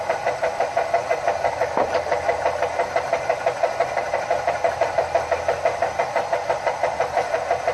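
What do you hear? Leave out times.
Two Chicago Electric belt sanders running steadily, wet-sanding the cut rims of glass bottles held against their belts.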